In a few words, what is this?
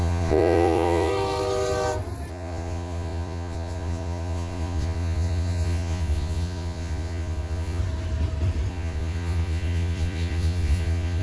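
freight train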